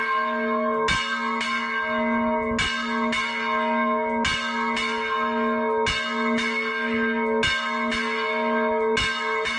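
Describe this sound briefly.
Church bell swung full circle by hand.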